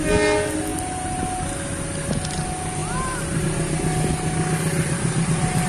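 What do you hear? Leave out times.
Diesel-hauled passenger train approaching.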